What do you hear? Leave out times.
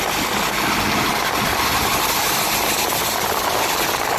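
Road and wind noise of a moving car.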